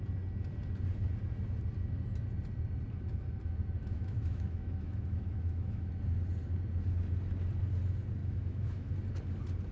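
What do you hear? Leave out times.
Inside the cabin of a Boeing 787 Dreamliner on a night takeoff: a loud, deep rumble of the engines and takeoff roll.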